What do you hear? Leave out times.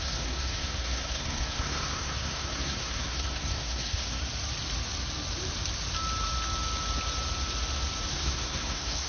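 Freezing rain pattering steadily on ice-glazed ground and cars, a constant hiss, with a low rumble underneath.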